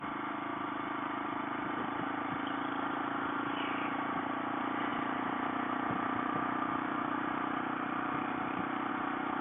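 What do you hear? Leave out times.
Motorcycle cruising on the highway: its engine runs steadily under wind and road noise.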